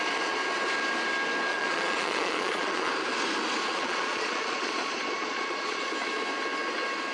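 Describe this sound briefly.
Double-stack intermodal freight train rolling past at close range: a steady, loud noise of the well cars running over the rails. Steady high-pitched tones sound throughout.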